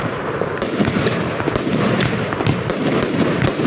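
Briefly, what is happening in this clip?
Lesli 'Massive Escape' compound firework cake firing shot after shot.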